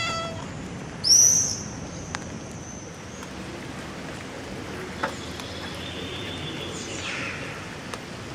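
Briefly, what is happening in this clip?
Two short high-pitched animal calls.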